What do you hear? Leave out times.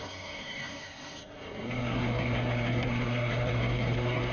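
Bandsaw running with a steady hum, its blade cutting through a basswood block in two louder stretches.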